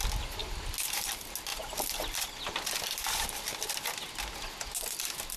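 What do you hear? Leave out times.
Thin split bamboo strips clicking and rustling as they are threaded and pulled through the spokes of a woven bamboo hat, in many sharp irregular ticks.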